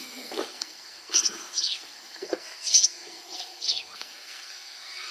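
Small birds chirping outdoors: a handful of short, high chirps at irregular intervals, the loudest about three seconds in.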